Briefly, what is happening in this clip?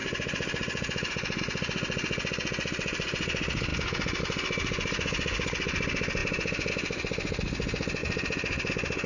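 Hammerhead Torpedo buggy's 136cc LCT single-cylinder engine idling steadily, a rapid even putter.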